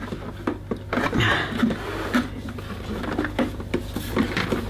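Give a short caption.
Irregular clicks and knocks of hard plastic as the plastic body of a Miele S226 vacuum cleaner is handled, lifted and pried at by hand to free a stuck panel.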